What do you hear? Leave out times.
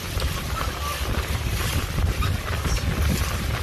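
Wind buffeting the microphone aboard a moving boat, with irregular gusty thumps over the steady low rumble of the boat's motor and the hiss of water rushing past the hull.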